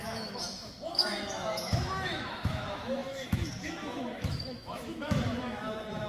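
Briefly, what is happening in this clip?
A basketball being dribbled on a hardwood gym floor in repeated sharp bounces during live play, mixed with players and spectators talking and calling out in a large gym hall.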